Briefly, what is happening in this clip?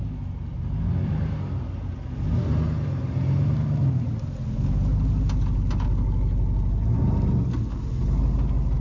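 Ram pickup's Hemi V8 running at low speed while towing a camper trailer.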